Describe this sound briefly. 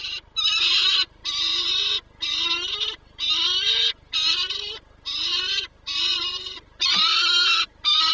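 Male peregrine falcon calling loudly as he arrives at the nest box.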